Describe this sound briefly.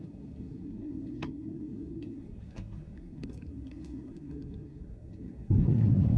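Airliner cabin noise: a steady low hum with a faint steady tone while still over the runway.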